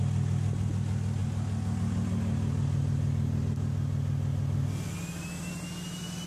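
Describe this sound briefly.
Pickup truck's turbo-diesel engine idling with a deep, loud exhaust rumble.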